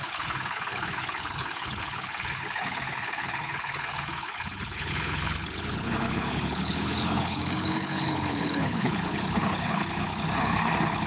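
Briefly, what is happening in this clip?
Sonalika DI 60 tractor's diesel engine running hard under load as the tractor churns through flooded paddy mud and struggles up onto the embankment. A couple of times the engine pitch rises and falls.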